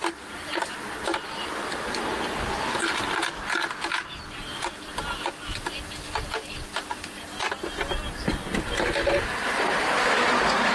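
Irregular sharp plastic knocks and taps as a blender jar is tipped and tapped against the rim of a plastic cup to pour out thick strawberry slushie, over a steady background hum. The background noise grows louder near the end, then cuts off suddenly.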